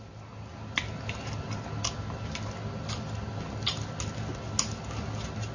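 A man chewing and smacking food while eating from his plate with his fingers: soft wet chewing with a handful of sharp mouth clicks spread through, over a low steady hum.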